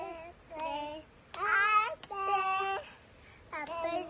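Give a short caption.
Young children singing in high voices, in short phrases with some held notes.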